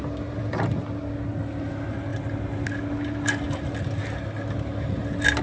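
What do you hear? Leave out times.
A few sharp metallic clicks and clinks of a sailboat's mainsheet shackle and block being handled and unclipped, over a steady low hum.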